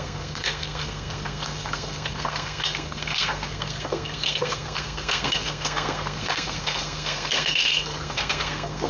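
Sheets of paper being handled and passed around a table: scattered rustles, clicks and light knocks, loudest in a burst about seven and a half seconds in, over a steady low electrical hum.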